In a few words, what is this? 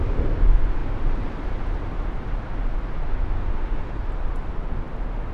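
rumble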